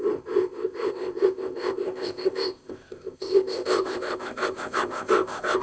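Pattern maker's rasp scraping back and forth across the face-grain top of a wooden hand-plane body, in quick repeated strokes, with a brief pause about three seconds in.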